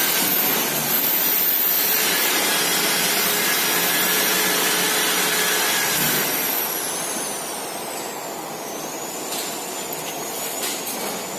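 A handheld power tool's electric motor running with a loud airy whine at high speed, then dropping in pitch about five and a half seconds in and running on slower and unevenly.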